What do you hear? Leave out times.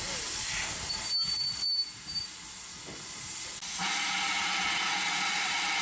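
GWR Manor class 4-6-0 steam locomotive hissing steam, with its cylinder drain cocks venting.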